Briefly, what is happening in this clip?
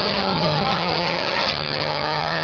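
Autocross cars racing on a dirt circuit, several engines revving hard, rising and falling in pitch as the drivers accelerate and lift through the corners.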